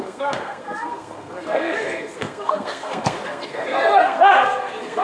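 Shouts and calls from several voices during a small-sided football game, growing louder toward the end with a few loud, drawn-out yells, over a few sharp knocks.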